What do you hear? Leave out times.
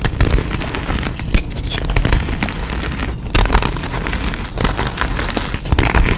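Bare hands crushing and crumbling gym chalk: a run of irregular crunches and crackles with frequent sharper snaps.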